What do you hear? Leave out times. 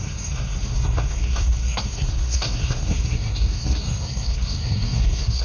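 Outdoor insect chorus with crickets.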